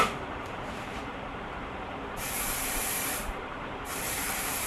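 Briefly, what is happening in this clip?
Aerosol hair spray can sprayed in three bursts of hiss.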